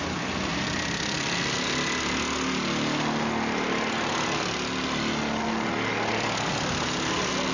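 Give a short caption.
Several rental go-kart engines running as a pack of karts laps the track, their engine notes shifting up and down as the karts speed up and slow for the corners.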